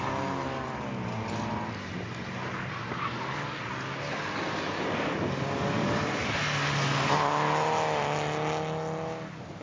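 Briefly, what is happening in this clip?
Small car's engine driven hard, revving up and dropping back again and again as it brakes, turns and accelerates through tight corners, with some tyre squeal.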